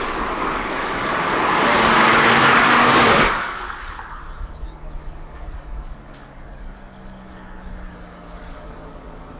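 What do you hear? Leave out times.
SEAT Leon Cupra ST 280's turbocharged 2.0-litre four-cylinder engine accelerating hard, heard from inside the cabin.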